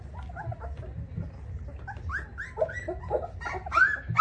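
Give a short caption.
A litter of two-week-old Labrador retriever puppies whining and squealing.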